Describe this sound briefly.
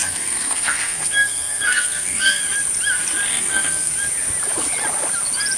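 Many wild birds calling: short chirps and squawks in quick succession, over a steady high-pitched drone.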